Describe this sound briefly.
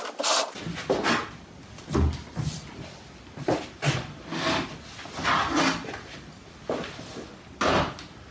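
Irregular clicks, taps and knocks of boat stand parts being handled and fitted together.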